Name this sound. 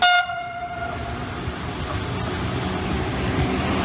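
train horn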